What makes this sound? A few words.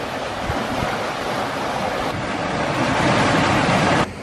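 river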